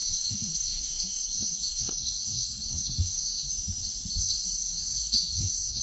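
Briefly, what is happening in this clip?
Night-time rainforest insect chorus: a steady high-pitched trilling with small repeating pulses in it, over irregular low rumbles and thumps.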